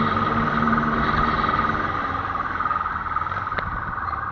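Police motorcycle running during a pursuit, its engine holding a steady note that fades about two seconds in, under a continuous high, rapidly pulsing tone.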